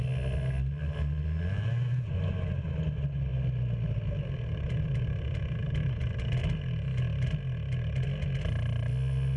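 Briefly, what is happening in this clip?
Onboard sound of a Junior X30 kart's 125cc two-stroke engine at racing speed, revving up on the straights and dropping through the corners.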